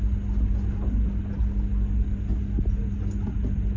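Whale-watching boat's engine running steadily: a low rumble with a constant hum.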